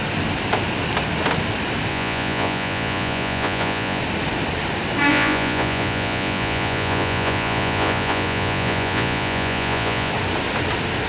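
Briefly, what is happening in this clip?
Steady rain falling in a thunderstorm.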